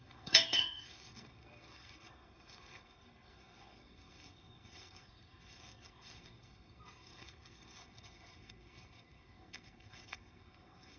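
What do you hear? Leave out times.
Small metal hand trowel scooping potting mix, its blade scraping and clinking against the concrete floor and the plastic pot.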